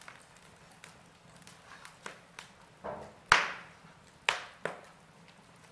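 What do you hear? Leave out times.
Wood logs burning in a fireplace, crackling with irregular sharp pops and snaps over a soft steady hiss; several snaps are much louder than the rest.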